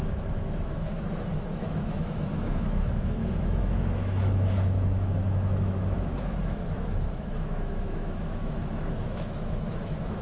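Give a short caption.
The diesel engine of a Mercedes-Benz OF 917 medium bus running, with road noise, as heard from the driver's cabin.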